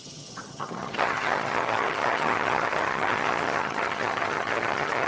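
Studio audience applauding, the clapping starting about half a second in and holding steady, after a short hiss at the start.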